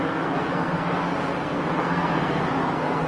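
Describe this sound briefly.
Steady hum of distant city road traffic.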